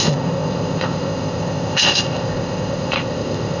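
Go stones clicking: a short clatter of stones in the wooden bowl as a hand takes some, then sharp single clicks of stones set down on the wooden board about one, two and three seconds in. A steady low hum runs underneath.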